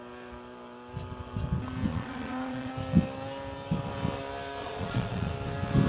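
Radio-controlled model airplane's motor running in flight, a steady whine whose pitch rises a little about one and a half seconds in. Wind buffets the microphone with low, irregular rumbles.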